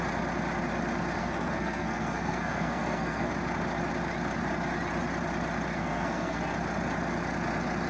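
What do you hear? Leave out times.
Tracked armoured vehicle's engine idling steadily, close by.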